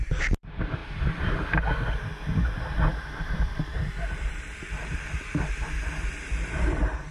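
Wind buffeting an outdoor action camera's microphone: a loud, uneven rumbling noise, broken by a sudden short dropout about half a second in.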